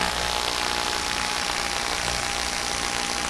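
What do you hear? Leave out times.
Electric motor and propeller of an FPV model airplane running steadily at cruise, heard on board as an even hum with a high whine that slowly rises in pitch.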